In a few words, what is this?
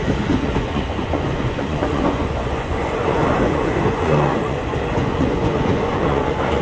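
train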